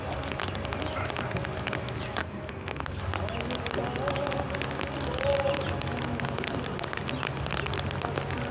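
Rain falling, with irregular drops tapping sharply close to the microphone over a steady wash.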